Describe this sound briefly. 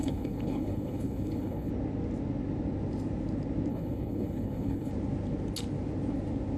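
Steady low background hum with a few brief sharp clicks.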